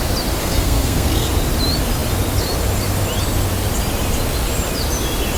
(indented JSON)
{
  "title": "Haldon Forest, Exeter, UK - Under pylons Haldon Forest",
  "date": "2022-06-29 10:23:00",
  "description": "This recording was made using a Zoom H4N. The recorder was positioned on the track on the butterfly walk in Haldon Forest Park under the electricity pylons. This area has the vegetation under the pylons cleared regularly this provides important habitat for butterflies such as the rare pearl-bordered fritillary. The pylons pass through the landscape and the slight audible buzz that they emit can be heard on the recording. A chainsaw is being used in the forest which can also be heard. This recording is part of a series of recordings that will be taken across the landscape, Devon Wildland, to highlight the soundscape that wildlife experience and highlight any potential soundscape barriers that may effect connectivity for wildlife.",
  "latitude": "50.65",
  "longitude": "-3.60",
  "altitude": "153",
  "timezone": "Europe/London"
}